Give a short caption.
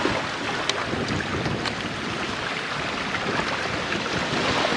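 Small waves washing onto the shore.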